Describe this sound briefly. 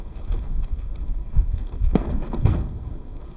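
Aerial firework shells bursting.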